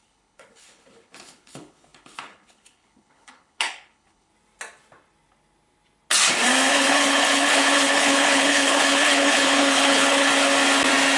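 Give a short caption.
Electric mixer-grinder (mixie) churning yogurt, sugar, water and mint leaves into lassi: a few light knocks as the jar is handled.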